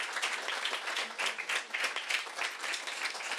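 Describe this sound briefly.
Audience applauding.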